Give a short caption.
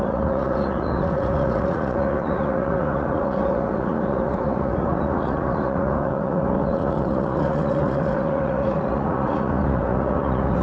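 Jet engines of a Boeing 767-300 freighter on final approach at low power: a steady distant rumble with a constant whine.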